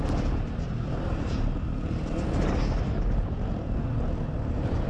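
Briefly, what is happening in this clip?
Dirt bike engine running under way, heard from a camera mounted on the bike, its pitch rising and falling as the rider works the throttle.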